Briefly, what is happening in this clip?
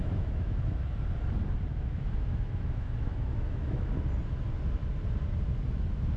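Steady low rumble of a car driving along a street, road and wind noise on the microphone.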